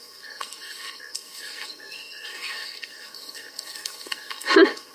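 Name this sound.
insects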